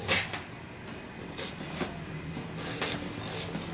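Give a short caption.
Kitchen knife cutting and sawing through a tough galangal root on a wooden cutting board.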